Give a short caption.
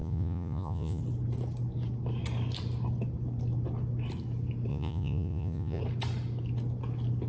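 A person chewing and biting food, with soft crunches and small clicks over a steady low hum.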